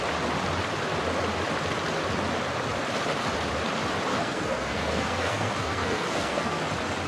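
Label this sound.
creek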